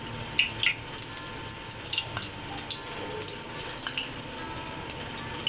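Doughnut dough frying in lightly heated oil: a gentle sizzle with scattered small pops and crackles.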